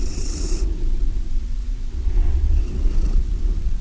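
Domestic cat purring steadily up close, with a brief soft hiss near the start.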